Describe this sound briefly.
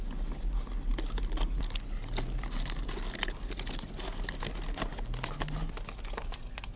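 Irregular knocks and clicks of cut bamboo pieces being handled and fitted together.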